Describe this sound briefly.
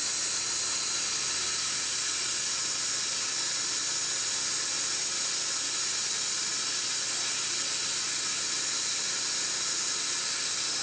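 Steady, even hiss of dental equipment working in the mouth: suction together with the air-water spray of an Er,Cr:YSGG Waterlase laser handpiece.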